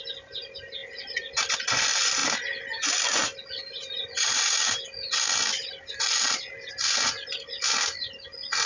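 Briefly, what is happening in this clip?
Stick (arc) welder tacking steel with a rod electrode.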